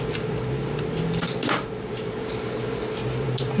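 Small scissors snipping into an adhesive strip along the edge of a glass square: two sharp snips close together about one and a half seconds in, a fainter click early on and another near the end.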